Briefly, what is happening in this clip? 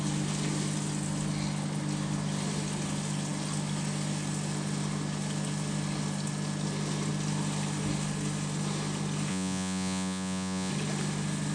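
Aquarium pump running.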